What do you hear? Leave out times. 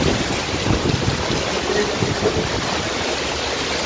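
Steady rain falling: an even hiss with uneven low rumbling underneath.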